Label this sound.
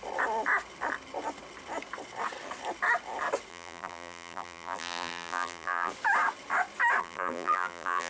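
puppy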